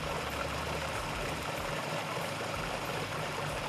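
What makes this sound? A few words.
food processor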